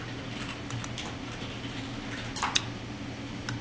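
Scattered, irregular clicks of computer keys over a steady low hum.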